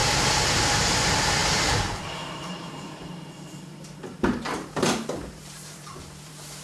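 SUV engine running, then switched off about two seconds in. Two clunks about half a second apart follow as the driver's door is unlatched and swung open, leaving a faint steady low hum.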